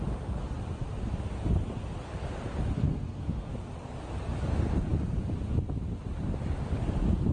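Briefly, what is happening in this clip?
Strong wind buffeting the microphone in uneven gusts, over the wash of choppy waves breaking on a sandy shore.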